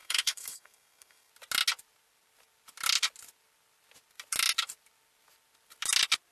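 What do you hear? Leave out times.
Short bursts of workshop handling noise.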